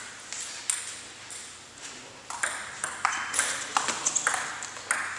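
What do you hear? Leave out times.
Table tennis rally: sharp clicks of a celluloid ball striking rubber paddles and the table.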